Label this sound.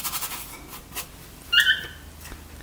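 paintbrush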